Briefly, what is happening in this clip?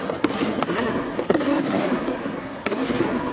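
Fireworks: two single bangs.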